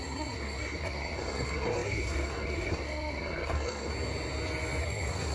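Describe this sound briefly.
Dump trailer's electric-hydraulic pump running steadily with a whine as it raises the bed on its hydraulic rams, over a low rumble.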